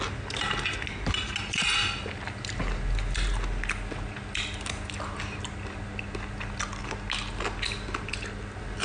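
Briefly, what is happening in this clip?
A person chewing and crunching food close to the microphone, with many small wet mouth clicks.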